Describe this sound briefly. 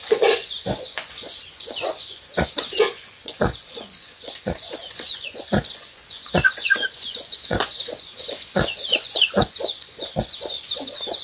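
Chickens clucking and peeping: a steady run of quick, high, falling chirps over scattered sharp knocks.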